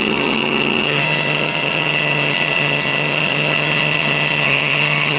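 Delta robot's stepper motors, driven by DRV8825 drivers under GRBL, whining as the arms move: a steady whine of several tones that shifts in pitch about a second in and again near the end.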